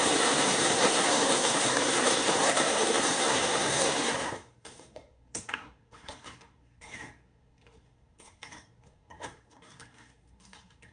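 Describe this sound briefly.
Small electric food processor grinding dried eggshells into powder.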